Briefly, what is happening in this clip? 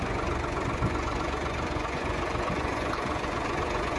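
Tractor diesel engine running steadily.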